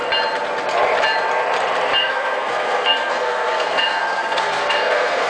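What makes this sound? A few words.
model train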